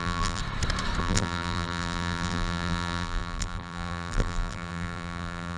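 Go-kart engine running steadily while the kart is driven at speed, heard from on board. Its low note drops about three seconds in. A few sharp knocks from the kart are heard about one, three and four seconds in.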